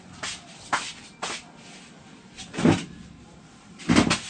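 Light knocks and steps as a person comes up to a table, then two louder, deeper thumps as he sits down on a plastic chair.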